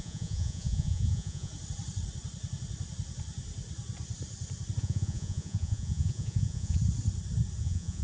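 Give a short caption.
Outdoor ambience: a steady high insect drone over a low, uneven rumble.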